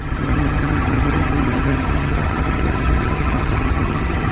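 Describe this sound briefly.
Sanderson 725c loader's diesel engine running, heard from inside its cab.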